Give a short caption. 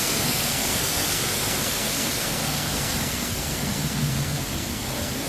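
Steady rush of falling water from an artificial rockwork waterfall.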